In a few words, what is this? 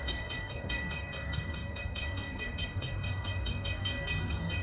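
crossing bell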